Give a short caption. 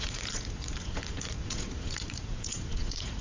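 Hands squeezing and kneading wet gym chalk paste mixed with charcoal powder: a steady run of wet squelches and small crackling pops.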